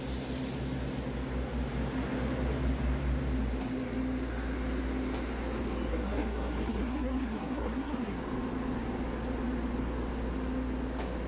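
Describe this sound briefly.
Three-car Taiwan Railway DRC1000-series diesel railcar set pulling away.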